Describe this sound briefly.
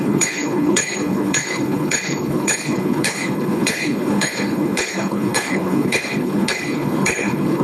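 Hand hammer forging a hot 1095 steel knife blade on an anvil.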